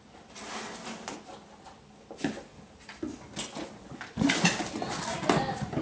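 Bengal kittens playing on a tiled floor and mat: scattered light knocks, scuffles and rustles, getting louder and busier about four seconds in.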